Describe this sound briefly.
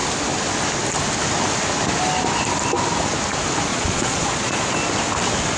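A man chewing and smacking his lips while eating: many soft, scattered mouth clicks over a steady background hiss.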